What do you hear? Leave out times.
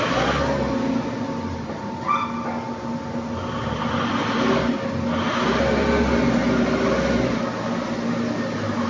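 Four-column hydraulic hot forging press running, its hydraulic pump giving a steady hum under a rougher, hissing machine noise that swells and dips. The punch is working a red-hot steel blank into half of a hollow metal ball.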